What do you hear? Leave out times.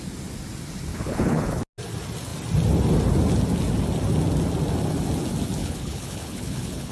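Torrential rain pouring down in a thunderstorm.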